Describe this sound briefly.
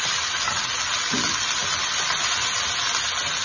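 Chopped onions, green chillies and ginger-garlic paste sizzling in hot oil in a nonstick frying pan while being sautéed and stirred with a wooden spatula.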